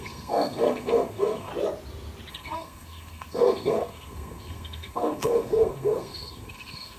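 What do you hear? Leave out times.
A dog barking in several quick runs of yaps.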